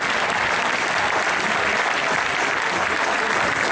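Audience applauding steadily, with voices mixed in.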